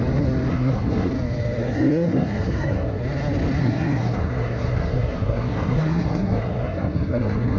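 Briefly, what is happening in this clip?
Honda CR two-stroke motocross bike engine revving, its pitch rising and falling again and again.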